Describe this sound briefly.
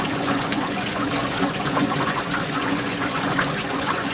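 Steady trickling, running water, an even rush with no breaks, with a faint steady hum underneath.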